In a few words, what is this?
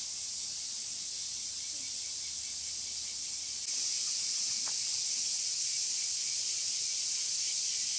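insects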